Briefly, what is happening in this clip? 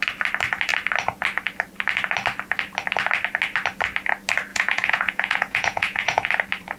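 Fast, continuous typing on a LEOBOG Hi75 aluminium-case mechanical keyboard fitted with linear switches: a dense stream of keystroke clacks, broken by a few short pauses.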